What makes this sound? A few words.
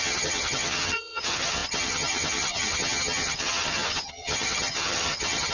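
static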